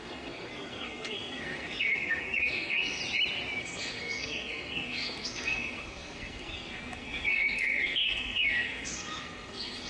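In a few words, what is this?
bird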